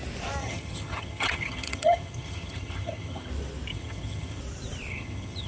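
A sharp knock about a second in, with a smaller one about half a second later, over faint outdoor background with a few faint chirps.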